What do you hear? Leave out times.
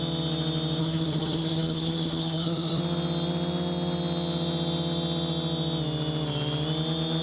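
Quadcopter's electric motors and propellers whining steadily at a hover, heard from a camera mounted on the quadcopter itself.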